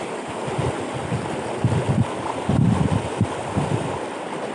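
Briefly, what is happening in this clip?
A shallow river running steadily over rocks.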